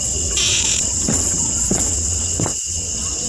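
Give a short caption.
A steady, high-pitched insect drone, like crickets, continues throughout.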